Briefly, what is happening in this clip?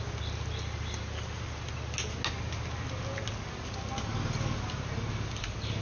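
Rural outdoor ambience.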